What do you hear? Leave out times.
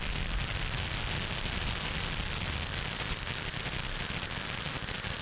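Ground fountain fireworks spraying sparks: a continuous dense hiss of burning composition.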